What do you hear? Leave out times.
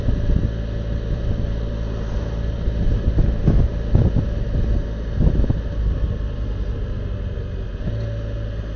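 Can-Am Spyder RT's three-cylinder engine running at low road speed, with irregular wind buffeting on the microphone.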